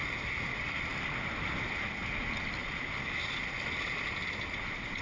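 Steady rush of water along the hull of a Tornado catamaran under sail, mixed with wind on the microphone.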